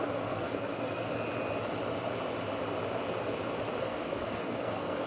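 Small food processor's motor running steadily at full speed, its blade blending a green smoothie in the clear bowl.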